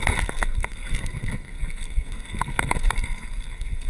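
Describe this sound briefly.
Mountain bike clattering down a rough dirt trail, with frequent sharp knocks from bumps and wind buffeting the camera microphone.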